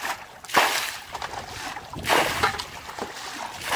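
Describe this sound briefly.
Muddy water being bailed out of a shallow pool with a bucket.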